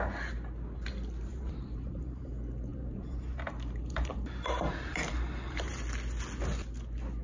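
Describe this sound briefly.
A metal spoon clinking against a ceramic bowl a few times.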